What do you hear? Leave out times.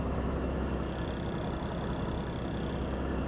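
Caterpillar 3116 six-cylinder diesel engine of a 1990 GMC TopKick dump truck running steadily.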